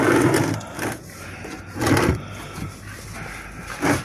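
Scraping and rustling handling noises as a plastic drain container is pushed into place under the truck: a longer scrape at the start, then two short scrapes or knocks.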